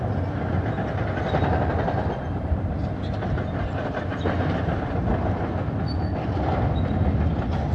Port of Los Angeles, Terminal Island - Terminal Island Demolition Site
Sounds of a pier being demolished near the entrance to the Terminal Island Prison and Deportation Center. Charlie Manson was held here for a brief period of time before being sent to Folsom State Prison.